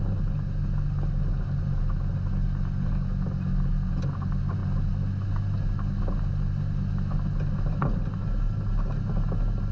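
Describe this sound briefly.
Off-road vehicle's engine droning while driving.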